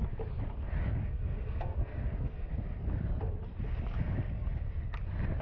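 Wind rushing over the microphone of a cyclocross bike ridden at race pace, a steady heavy rumble with a few sharp knocks and rattles from the bike.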